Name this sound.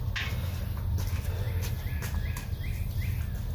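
ambient noise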